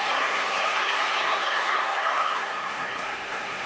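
Crowd noise in a sports hall: many spectators' voices talking and calling out together, with no single sound standing out, easing a little near the end.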